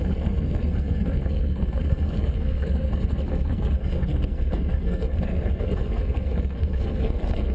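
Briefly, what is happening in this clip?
Robin HR200 light aircraft's piston engine and propeller droning steadily, heard inside the cockpit during a landing on a grass strip.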